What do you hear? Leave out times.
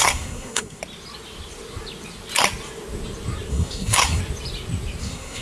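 G&D DTW airsoft electric rifle, a PTW-type replica, firing single shots.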